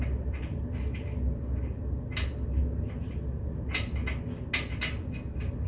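Light metal clicks and ticks as a screw is turned by hand into a joint of a steel platform bed frame, with a few sharper clicks in the second half.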